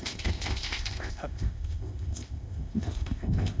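Light, quick clicking and scuffling of ferrets and a cat playing on carpet around a plastic tube, busiest in the first second or so, over a steady low hum.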